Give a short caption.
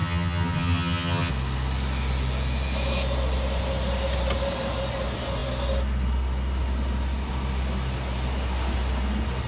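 Motorboat running at speed: a steady low rumble of its engines mixed with wind and rushing water from the wake.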